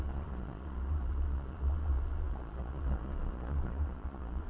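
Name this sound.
car engine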